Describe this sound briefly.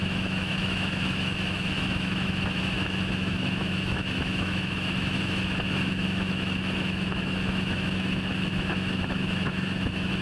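Tow boat's engine running steadily at speed while pulling a wakeboarder: a constant hum mixed with rushing water and wind on the microphone.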